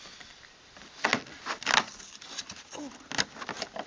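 Cardboard door of a Yankee Candle advent calendar being pried open by hand: a handful of short, sharp snaps and rustles of card, the loudest about two seconds in.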